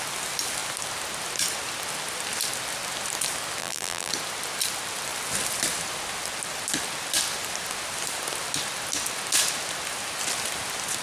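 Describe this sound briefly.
Fixed-blade knife slicing through thin dead dry branches with quick swinging cuts.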